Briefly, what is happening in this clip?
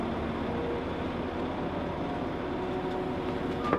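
Liebherr R950 SME crawler excavator working: its engine and hydraulics run steadily, with the engine note shifting as it swings and digs while loading soil and stones into a Volvo articulated dumper standing by with its engine running.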